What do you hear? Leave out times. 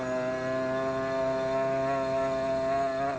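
KTM 50 SX's small two-stroke single-cylinder engine running at a steady high pitch while riding.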